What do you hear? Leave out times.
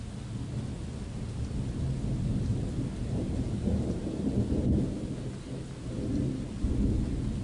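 Thunder rolling over steady rain.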